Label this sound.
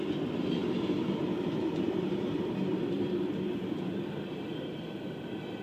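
freight train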